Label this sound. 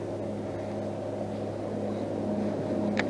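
trolling motor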